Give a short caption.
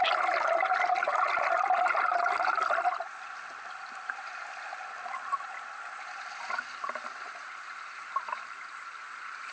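Water rushing and gurgling as picked up by an underwater camera in its housing, muffled and without any low end.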